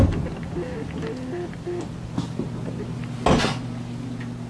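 Two sharp knocks, one right at the start and a louder one about three and a half seconds later, over a faint steady hum.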